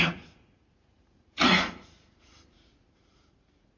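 A man gasping sharply twice, about a second and a half apart, each a short breathy rush of air, followed by faint breathing.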